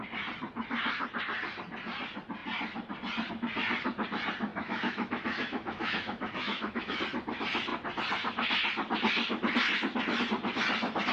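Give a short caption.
Steam locomotive working hard as it approaches.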